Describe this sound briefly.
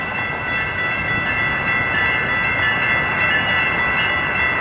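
Siemens SC-44 Charger diesel locomotive approaching, its horn sounding a steady chord over the low rumble of the train, growing louder as it comes closer.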